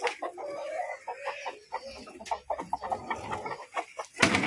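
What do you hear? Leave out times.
Chickens clucking in a continuous chatter.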